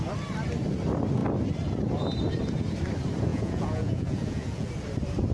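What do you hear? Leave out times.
Wind buffeting the microphone in a steady low rumble, with scattered voices calling out across the pitch.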